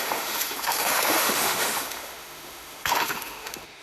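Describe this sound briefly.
Axe striking the ice of a frozen pond.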